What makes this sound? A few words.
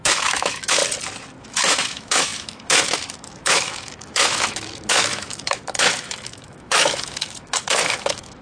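hammer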